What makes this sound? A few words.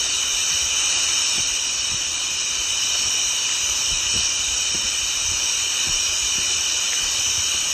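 frogs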